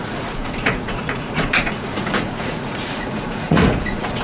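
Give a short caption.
Handling noise as a large light-bulb lamp is hung up and a long wand of lights is lifted: scattered light clicks and knocks.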